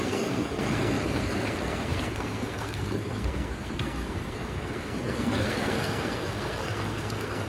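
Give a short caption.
Small sea waves washing in over rocks and a pebble shore.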